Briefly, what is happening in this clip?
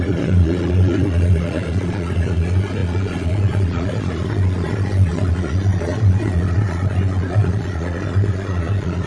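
Engine running steadily with a low, slightly pulsing hum as the craft it drives pushes through floodwater, with water rushing and splashing at its bow wave.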